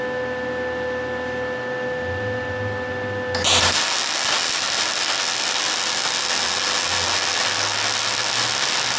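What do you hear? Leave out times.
A MIG welder lays two welds on the sheet steel of a 1972 Camaro's package tray extension, each a steady crackling hiss.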